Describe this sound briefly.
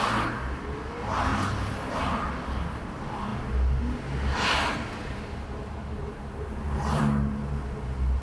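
Car driving through city traffic: a continuous low rumble of engine and road.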